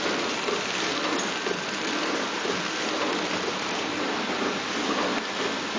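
Coretamp KT-250 flow-wrap packaging machine running steadily, a continuous loud mechanical clatter and hiss from its drive, infeed chain conveyor and sealing section as it wraps trays in film.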